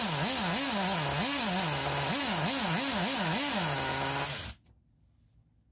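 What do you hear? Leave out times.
Small two-stroke nitro glow engine of an RC car running.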